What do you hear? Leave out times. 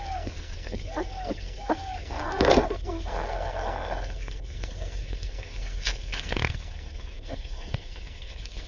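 Shallow stream trickling steadily over rocks, with wet newborn puppies giving short, high whimpers in runs. A few sharp knocks or splashes stand out.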